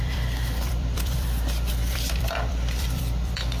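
A few light paper rustles and soft taps as a small paper collage card is handled and laid down on a paper-covered craft table, over a steady low hum.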